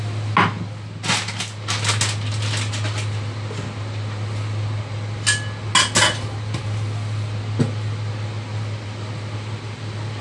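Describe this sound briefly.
A metal frying pan and kitchen utensils clattering and clinking against a countertop as the pan is handled and set down.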